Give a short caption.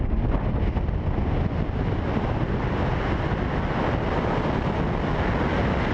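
Loud rush of wind over a helmet camera's microphone in wingsuit flight.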